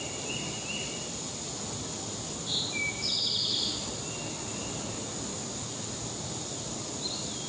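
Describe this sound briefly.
Wild songbirds calling over a steady high-pitched insect drone.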